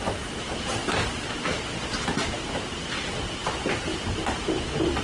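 Hands handling and pressing a plastic window rain guard against the camper's wall: scattered light clicks and taps, the sharpest about a second in and another at the very end, over a faint steady high hum.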